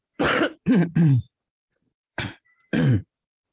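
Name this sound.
cough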